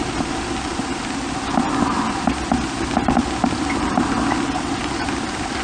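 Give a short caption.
Suzuki GSX-R750's inline-four engine running with a steady, muffled hum as the motorcycle moves off slowly.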